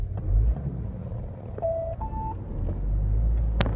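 Peugeot 806's 2.1 turbodiesel running with low cabin rumble while the car rolls, the engine still turning although the rev counter reads zero. About halfway through comes a two-note beep, low then higher, and a sharp click near the end as the rumble grows stronger.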